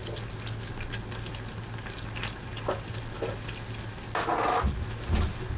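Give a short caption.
Garlic, lemon and butter sauce sizzling faintly in a stainless steel saucepan over low heat.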